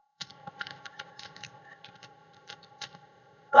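About a dozen short, faint clicks and ticks at irregular intervals over a quiet line, then a woman's voice speaks one word near the end.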